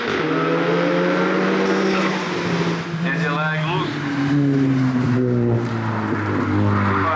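VW Golf GTI hill-climb race car's engine revving hard through a tight bend. The pitch climbs and drops several times as the driver works the throttle and changes gear, with the sound nearing and then pulling away.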